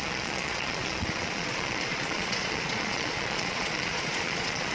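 Chopped onions, green chillies and garlic sizzling steadily in hot oil in a frying pan.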